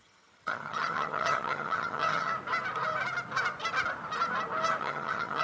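A flock of waterfowl honking, many short calls overlapping at a few a second, starting abruptly less than a second in.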